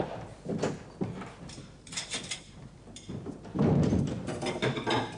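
Dishes and kitchen utensils clattering and clinking as they are handled and set down at a sink, with irregular knocks and a heavier knock about four seconds in.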